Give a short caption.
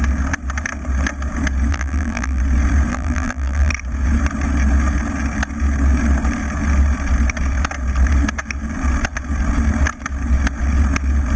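Wind buffeting and rumble on a camera mounted on an off-road bike riding a bumpy grass-and-dirt track. The noise is heavy and choppy, rising and falling with the bumps, with no clear engine note rising or falling in pitch.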